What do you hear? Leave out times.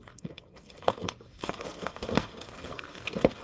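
Rustling and crinkling handling noise with scattered small clicks, coming in irregular bursts.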